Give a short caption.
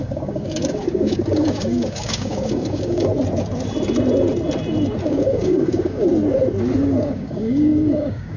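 A loft full of domestic pigeons cooing together, many overlapping coos that rise and fall in pitch without a break.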